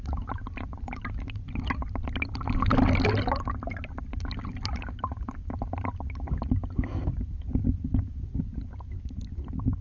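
Water sloshing and gurgling around a camera held at the water's surface, with many small clicks and pops and a louder rush of water about two and a half seconds in.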